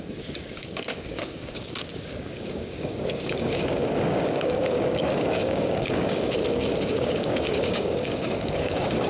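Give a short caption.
Mountain bike riding fast along a dirt forest singletrack: a steady rumble of tyres on the trail with sharp rattling clicks over bumps.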